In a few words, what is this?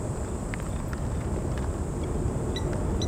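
wind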